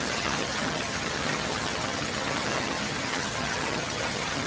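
Hail and heavy rain falling hard onto the ground, a steady, dense patter.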